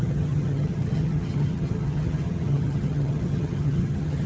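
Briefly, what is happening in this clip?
River ferry under way: a steady low rumble of its engines, with some wind on the microphone.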